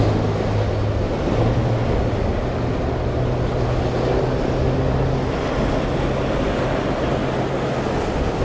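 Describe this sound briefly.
Center-console boat's Suzuki outboard motor running through rough water, a steady low drone whose pitch steps up and down a few times, over breaking surf and wind noise.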